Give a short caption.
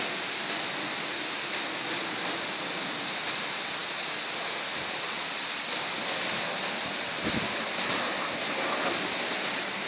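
Steady rushing outdoor noise of wind and water, with a few low gusts of wind buffeting the microphone.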